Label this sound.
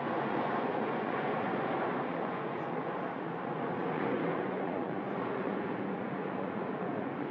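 jet aircraft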